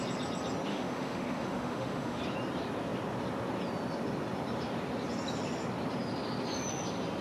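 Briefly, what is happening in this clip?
Songbirds calling and singing from the shoreline reeds.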